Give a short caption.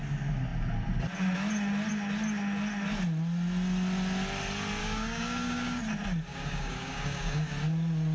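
Onboard sound of a short course off-road race car's turbocharged Nissan SR20DET four-cylinder engine at full race effort, its pitch climbing and dropping several times as it accelerates and shifts, over a rushing noise of wind and dirt.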